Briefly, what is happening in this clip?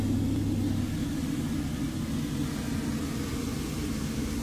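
Loud steady roar of engine and rushing-air noise inside a Boeing 737 airliner cabin, depressurized after an in-flight engine explosion.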